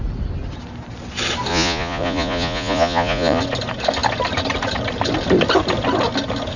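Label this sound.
hamster wheel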